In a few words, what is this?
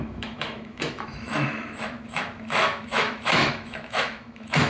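cordless drill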